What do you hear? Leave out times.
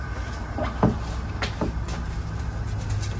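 Large pot of broth boiling on a gas stove: irregular bubbling pops over a steady low hum.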